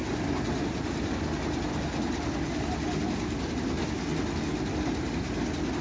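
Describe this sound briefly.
NSG 930 combine harvester running steadily under load, its engine and corn header working together, with the header's auger turning and feeding in cut dry corn stalks.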